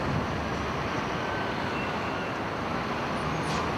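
Steady road traffic noise from cars on a city street.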